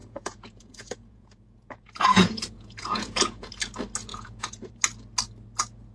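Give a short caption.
Close-miked eating sounds of a person sipping and chewing fruit jelly with soft fruit pieces, with wet mouth clicks and smacks coming in short clusters with pauses between.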